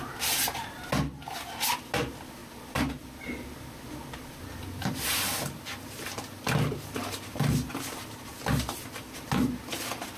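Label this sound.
books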